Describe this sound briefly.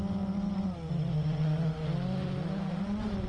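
Radio-controlled model aircraft's motor and propeller, heard from a camera on board.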